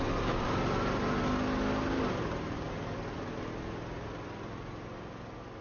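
Bus engine running and pulling away, loudest in the first two seconds and then fading steadily.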